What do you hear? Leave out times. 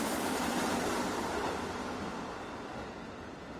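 Keisei 3700-series electric train running out of the station, its rumble and wheel noise fading steadily as the last cars clear.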